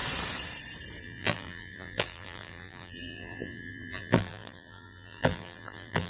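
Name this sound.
machete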